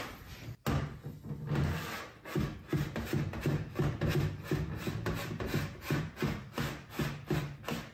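Metal spoon spreading thick mayonnaise on a plate, a faint run of soft rubbing strokes about three a second, starting about half a second in.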